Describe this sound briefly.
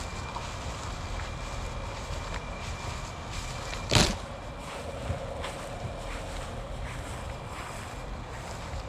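Wind buffeting the camera's microphone, a steady low rumble.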